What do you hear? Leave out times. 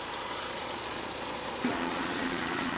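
A Honda GX-clone generator engine running under electrical load, mixed with the whine of 120-volt angle grinders and a snowblower's electric starter cranking, in several short clips with abrupt cuts. The engine holds its speed under load, a sign the cleaned carburetor is working properly.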